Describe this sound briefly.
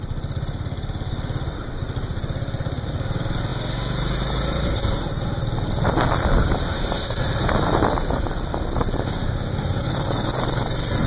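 Steady wind and road hiss picked up by a motorcycle dash cam's microphone, with the faint low hum of the Suzuki Grasstracker Big Boy's single-cylinder engine underneath.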